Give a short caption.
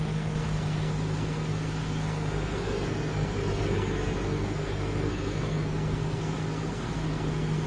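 Kubota MU 5502 tractor's four-cylinder diesel engine running steadily under load while it works a rotavator through puddled paddy mud.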